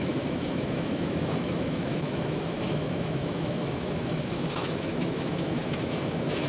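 Steady low rushing noise, even in level, with a few faint clicks; it cuts off abruptly at the end.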